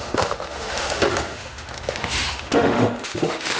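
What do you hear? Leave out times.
Packing foam and a cardboard box rustling and scraping as a new machine vise is unpacked.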